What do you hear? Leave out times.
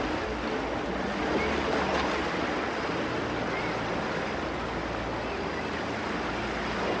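Waterfall rushing steadily, with a low steady hum underneath.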